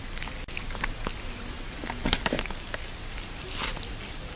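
A cat right at the microphone: a run of small irregular clicks and rustles, busiest a little past the middle, over a steady low hum.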